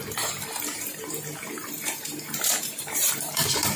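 Kachori dough frying in a kadhai of hot oil, a steady sizzle, with several sharp metal clinks of a utensil against the pan, mostly in the second half.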